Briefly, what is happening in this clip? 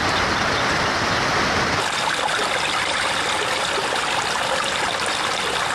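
Running water of a stream, a steady rushing.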